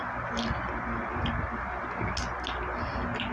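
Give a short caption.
Scattered sharp clicks and small cracks as cooked crab shells are picked apart by hand while eating, over a steady low hiss.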